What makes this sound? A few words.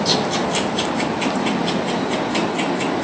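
clicks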